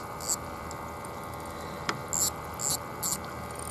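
Steady faint hum of a battery air pump aerating a bait bucket, with a few short, high clicks from hands working a spinning reel and its line.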